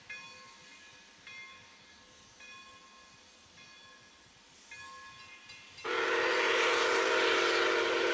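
A railroad crossing bell rings at a steady beat of a little more than one strike a second. About five and a half seconds in, the steam whistle of Pere Marquette 1225, a 2-8-4 Berkshire steam locomotive, sounds one long blast of about three seconds with a hiss of steam, then a short toot at the very end. The locomotive is whistling for the grade crossing.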